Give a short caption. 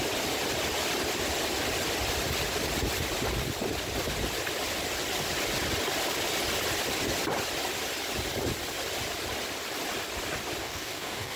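Storm-force wind rushing through trees and foliage, with driving rain, in a steady roar that swells in gusts. A few sharp knocks stand out.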